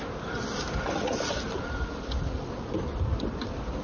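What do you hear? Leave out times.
Several sharp knocks and scrapes of a metal hive tool against the wooden frames of an open beehive.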